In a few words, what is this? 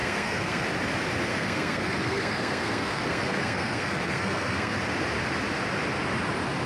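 waterfall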